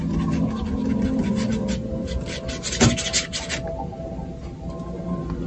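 Quick rubbing, scratching strokes of acrylic paint being scrubbed onto heavy 300 lb watercolor paper, a dense run of strokes loudest about two and a half to three and a half seconds in.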